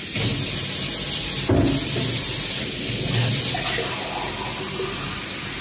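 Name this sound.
water tap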